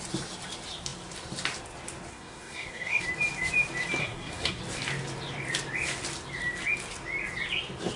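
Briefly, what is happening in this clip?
Bread dough being kneaded by gloved hands on a countertop: irregular soft slaps, taps and knocks of dough and hands against the surface.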